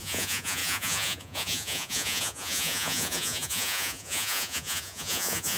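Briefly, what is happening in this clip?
Yellow wooden pencil writing on paper: a run of quiet, quick scratching strokes.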